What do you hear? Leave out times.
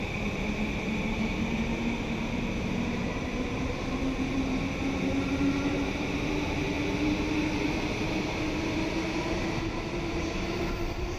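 Electric commuter train pulling away on a nearby track, its motor whine rising slowly in pitch as it gathers speed, over a heavy wind rumble on the microphone.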